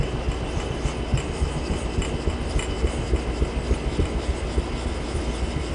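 Knife blade being honed on a soft Japanese natural whetstone, an Aiiwatani stone from the Namito strata: faint, repeated swishing strokes of steel scraping across wet slurry, roughly one a second.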